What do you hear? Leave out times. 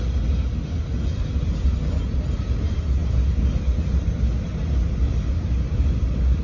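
Norfolk Southern freight train's open-top hopper cars rolling past, a steady low rumble of wheels on the rails.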